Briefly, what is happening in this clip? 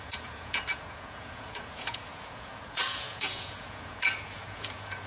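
Torque wrench ratcheting on the steel coupling bolts of a vertical multistage pump's shaft coupling as they are torqued down. It gives irregular sharp clicks, with a few much louder clicks standing out.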